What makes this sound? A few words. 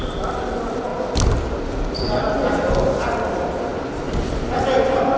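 whistle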